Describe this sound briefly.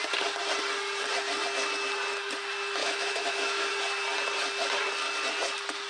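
Vacuum cleaner running steadily, a motor whine over its suction hiss, as it sweeps up shed cat fur from the floor and rug.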